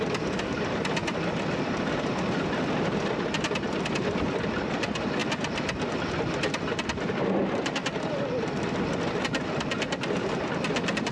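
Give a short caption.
Racing lawnmower's motorbike-derived engine running hard under load, heard onboard under heavy wind rumble on the microphone. The level stays steady throughout.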